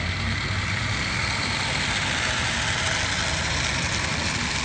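A live-steam 16 mm scale garden-railway locomotive running past with its train: a hissing rush that swells around the middle and eases near the end.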